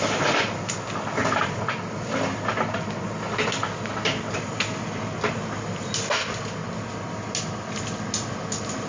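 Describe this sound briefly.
Backhoe loader's diesel engine running steadily while it clears brush, with frequent sharp cracks and knocks from branches breaking and the backhoe working.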